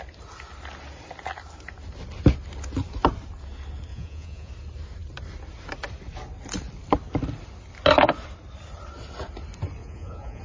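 A few scattered knocks and light scrapes of a kitchen knife cutting a block of cheese down onto a wooden cutting board. The loudest knock comes a little after eight seconds in.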